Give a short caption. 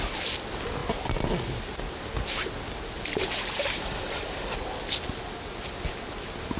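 A neodymium magnet thrown into a shallow creek and worked through the water: irregular splashes and sloshing, with scattered short knocks.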